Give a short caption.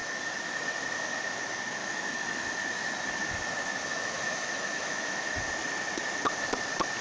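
River rapids rushing over rocks, a steady churning noise.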